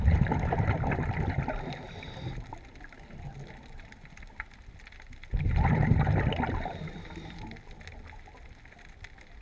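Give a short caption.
Scuba diver's regulator breathing underwater.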